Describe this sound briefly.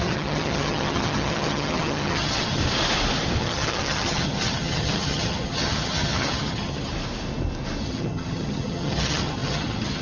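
Hurricane-force wind and driving rain buffeting the microphone, the noise swelling and easing with each gust.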